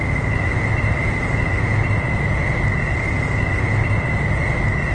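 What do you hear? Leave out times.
Night insects, crickets, trilling in a steady unbroken high note.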